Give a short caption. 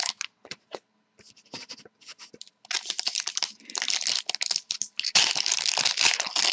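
Foil wrapper of a 2011-12 Panini Contenders hockey card pack crinkling and being torn open by hand, in two spells of crackly rustling.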